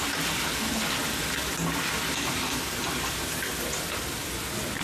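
Cornflakes deep-frying in hot oil in a steel pan: a steady sizzle with a few scattered light clicks.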